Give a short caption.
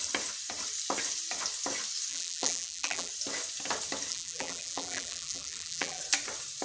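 Chopped onion, green chillies and curry leaves sizzling in hot oil in a clay pot.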